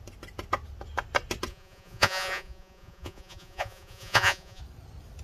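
Hand-tool work on a laptop's glued-in battery: scattered light clicks and taps, and three short scratchy strokes about two seconds apart.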